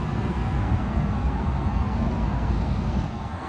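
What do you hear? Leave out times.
Steady road traffic noise: the low, even sound of cars on a road.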